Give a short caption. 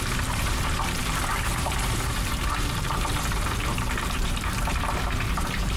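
Breaded chicken drumsticks deep-frying in a pot of oil, the oil bubbling and sizzling steadily. The oil is held at a lower frying heat of about 300 °F so the pieces can fry longer without burning.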